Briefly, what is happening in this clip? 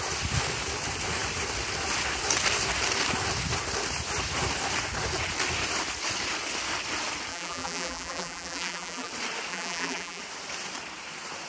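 Wind blowing on the microphone.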